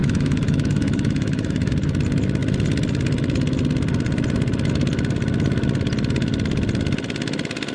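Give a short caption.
Kubota RT155 power tiller's single-cylinder diesel engine running steadily under load, pulling a loaded trailer through mud.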